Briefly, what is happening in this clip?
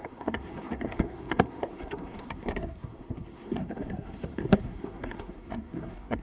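Close handling noise at the camera microphone: scattered knocks and rustles over a low rumble.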